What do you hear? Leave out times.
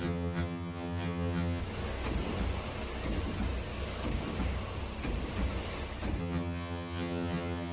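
Automatic wire-mesh welding machine running: a steady low hum under an even, rhythmic mechanical clatter as it advances and spot-welds the mesh.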